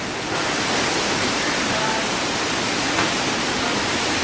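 Strong storm wind and heavy rain, a loud steady rushing noise.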